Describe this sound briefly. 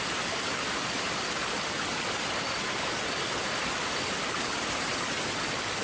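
Waterfall and creek: a steady, even rush of falling water.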